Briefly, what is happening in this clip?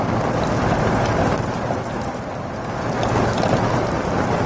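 Heavy rain mixed with hail pelting a wet paved patio and puddles.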